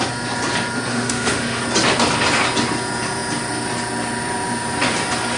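Electric garage door opener running steadily as it lowers the sectional door, with a few clicks along the way. The door is closing normally, without bouncing.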